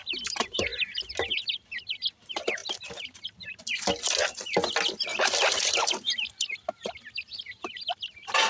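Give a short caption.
A brood of francolin chicks with their mother, calling in flurries of short high cheeps while scratching and pecking in loose dry soil.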